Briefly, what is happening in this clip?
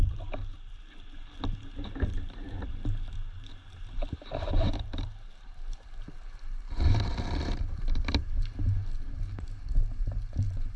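Underwater sound picked up through a speargun-mounted action camera's housing.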